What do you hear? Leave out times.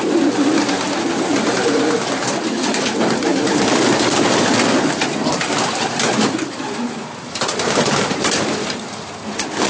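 A loft full of pigeons cooing together, a steady overlapping throaty burble.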